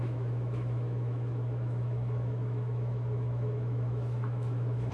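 Steady low electrical hum, even in level throughout, that cuts off suddenly near the end and gives way to outdoor street noise.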